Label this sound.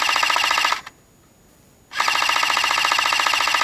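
airsoft gun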